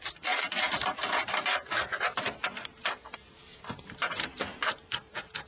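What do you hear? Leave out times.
Lada Kalina's electric power steering unit clicking and knocking in several bursts of rapid clatter as the steering wheel is turned, the sign of a fault in the power steering.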